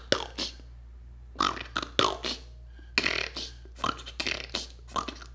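A person's voice in short, broken bursts without words, with sharp clicks between them, over a low steady hum.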